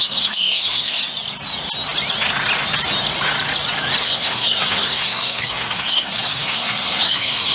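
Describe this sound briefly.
A large flock of great-tailed grackles calling all at once: a dense, continuous chorus of high squeaky chatter and rising whistles, with a faint low hum of the moving car beneath.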